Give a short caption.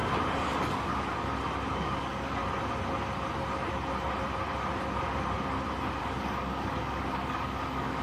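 Running sound inside a JR East E531 series electric train's motor car at line speed: steady wheel-on-rail rumble under a few steady motor tones.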